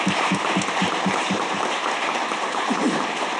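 Audience applauding, with one pair of hands close by clapping fast and evenly, about six claps a second, through the first half.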